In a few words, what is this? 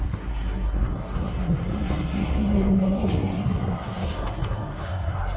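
engine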